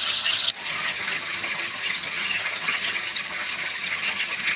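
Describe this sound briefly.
Masala-coated tilapia slices shallow-frying in hot oil in a pan: a dense, steady crackling sizzle.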